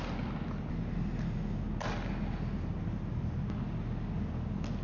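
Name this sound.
baseball glove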